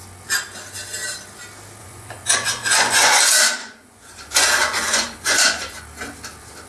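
Thin tack-welded sheet-metal pieces clinking and scraping against each other and the bike's front as they are handled and fitted. A small clink under half a second in, then two bouts of light metallic clatter, the louder about two and a half seconds in and another about four and a half seconds in.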